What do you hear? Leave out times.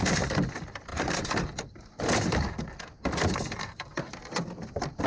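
A landed northern pike thrashing on a plastic boat's deck and hull.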